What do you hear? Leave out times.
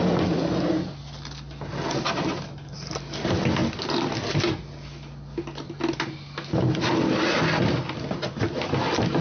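Toaster grill being handled: plastic film on its plates crinkling in several bursts, with sharp clicks and knocks of the plastic housing and hinged lid.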